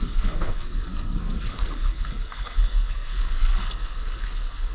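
Wind noise on the microphone, low and uneven, over water lapping against a stand-up paddleboard.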